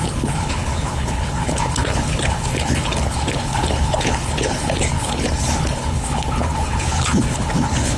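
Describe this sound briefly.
Pit bull mother licking and chewing at her newborn puppy and its umbilical cord: quiet, wet smacking and clicking over a low steady hum.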